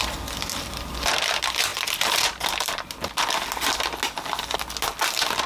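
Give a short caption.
Parchment paper crinkling and rustling as a sandwich is wrapped tightly in it by hand.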